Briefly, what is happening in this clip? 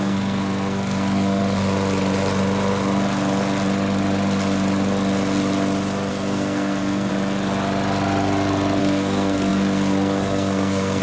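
Gasoline walk-behind push mower running loud and steady while being pushed through grass, cutting.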